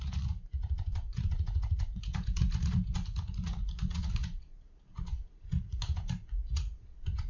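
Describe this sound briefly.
Computer keyboard typing.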